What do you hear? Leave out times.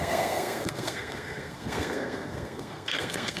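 Hands and a wooden digging stick scraping and scooping loose soil and debris out of a small vent hole dug in the forest floor: faint, irregular scrapes, crunches and clicks.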